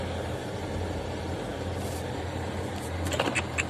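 Car running at low speed over packed snow, heard from inside the cabin: a steady low engine hum with tyre noise, and a few short crackles near the end.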